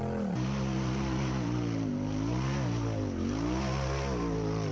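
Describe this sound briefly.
Off-road side-by-side and rock buggy engines revving up and down over and over under load as they climb rocky ledges and dirt trails, in several short clips cut together.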